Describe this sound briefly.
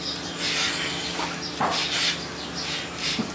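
Pipeline milking system running: a steady machine hum with repeated short hissing clicks from the milking units' pulsators and vacuum lines while a milker unit is put on a cow.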